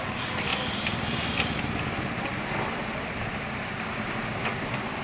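Steady background rumble of traffic-like noise, with a few light clicks and knocks as a motorcycle cylinder barrel is worked loose and lifted off its piston.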